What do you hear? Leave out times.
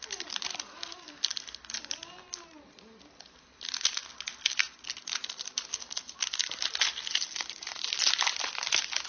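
A Pokémon booster pack's foil wrapper being crinkled and torn open by hand.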